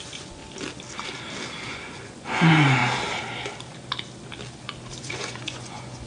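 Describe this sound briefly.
Close-miked crunching and chewing of a crispy fried wonton, sharp bites and crackles scattered through.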